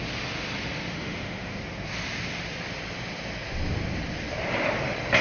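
Automatic sheet-metal shearing and stacking line running with a steady mechanical din. A low thud comes about three and a half seconds in, and a sharp hit near the end is followed by a loud hiss.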